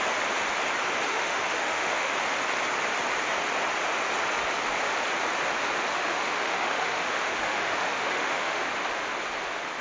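Steady rush of water from thin waterfalls streaming down a rock cliff, fading out near the end.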